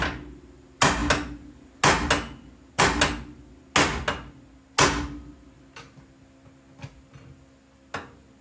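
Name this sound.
hammer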